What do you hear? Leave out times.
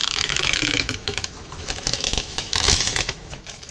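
Protective plastic film being peeled off a laser-cut acrylic panel.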